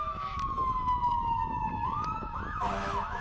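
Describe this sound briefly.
A siren sounding a slow wail that falls in pitch.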